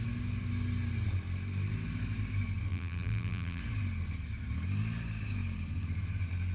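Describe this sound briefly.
Side-by-side off-road buggy's engine, heard from the cab while driving over rough ground, its revs rising and falling.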